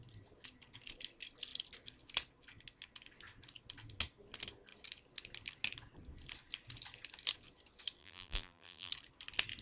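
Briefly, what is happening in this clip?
Hard plastic parts of a Generations War for Cybertron Optimus Prime figure clicking and snapping as it is transformed by hand. The clicks are many and irregular.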